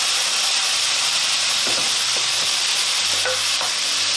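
Minced beef and chopped onion sizzling steadily in a hot frying pan as a wooden spoon stirs them, with a few short knocks of the spoon against the pan.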